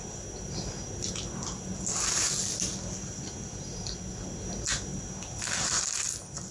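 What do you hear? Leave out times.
Close-miked eating of a cream-filled milk pie pastry: biting and squishy chewing.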